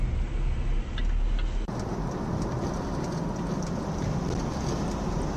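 Dashcam recording of a car driving: steady engine and road noise heard from inside the cabin. About one and a half seconds in it changes abruptly to a thinner, hissier road noise as a different dashcam's recording takes over.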